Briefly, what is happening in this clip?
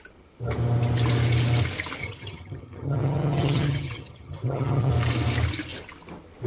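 Panasonic 16 kg top-load washing machine agitating a full load in its duvet wash cycle.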